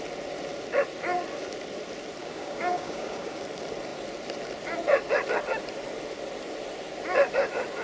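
Geese honking: short pitched honks, some single and some in quick runs of four or five.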